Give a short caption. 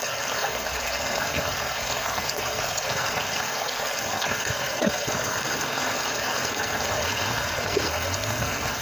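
Steady hiss of background noise with a few sharp clicks and taps as a phone's screen assembly and frame are handled on a repair mat.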